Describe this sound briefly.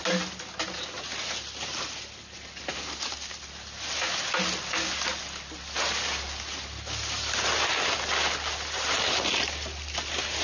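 Irregular sharp knocks and clatter.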